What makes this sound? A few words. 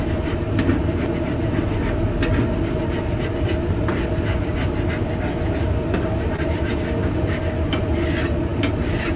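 scraping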